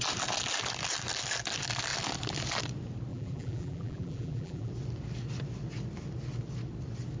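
A hockey card pack's shiny wrapper being torn open and crinkled in the hands, a dense crackling rustle that stops suddenly about two and a half seconds in. After that there are only a few faint ticks of cards being handled over a steady low hum.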